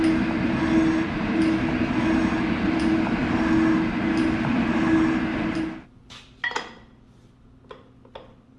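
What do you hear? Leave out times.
Smith & Mills metal shaper taking its final cut on a cast iron straight edge.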